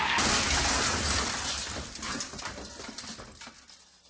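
A sudden loud crash that fades away over about four seconds, with a scatter of small breaking, debris-like ticks as it dies down.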